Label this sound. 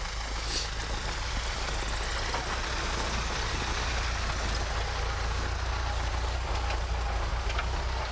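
cow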